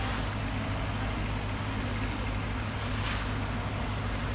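A steady low mechanical drone under an even rushing noise, with a soft hiss swelling up briefly near the start and again about two and a half seconds in.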